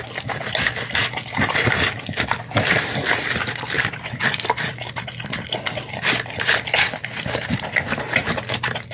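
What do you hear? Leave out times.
A dog eating a soft meal of chicken and rice from a clear plastic tub, licking and smacking wetly at the scattered grains in a fast, irregular patter of clicks.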